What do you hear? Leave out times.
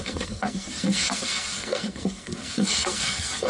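Long thin wooden rolling pins rolling dough out thin on round wooden boards: irregular rubbing and light clacking of wood on wood.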